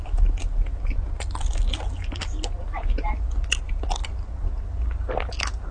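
Close-miked eating of a mooncake pastry: bites and chewing with many short mouth clicks and crackles, over a steady low hum.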